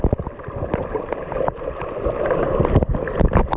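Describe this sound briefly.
Handling noise of a GoPro strapped to a dog as it moves about: a steady low rumble with wind on the microphone and many sharp knocks and clicks from the jostled camera housing.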